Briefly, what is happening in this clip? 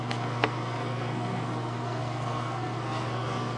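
A steady low mechanical hum, with sharp knocks from the camera being handled and set down.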